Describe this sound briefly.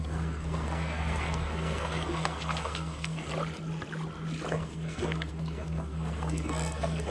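Spinning reel cranked steadily during a metal-jig retrieve, giving an evenly pulsing low hum, with wind and rod-handling noise on the microphone.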